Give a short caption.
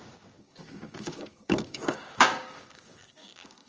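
Rubbing, scraping and knocking as a coiled plastic fuel hose is turned by hand to screw its fitting into the brass valve of a fuel tank.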